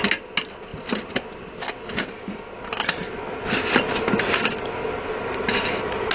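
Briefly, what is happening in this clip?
Plastic and metal parts of a CRT monitor being handled and pried apart by hand: irregular clicks and rattles over a steady hum.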